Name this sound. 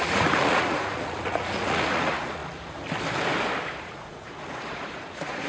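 waves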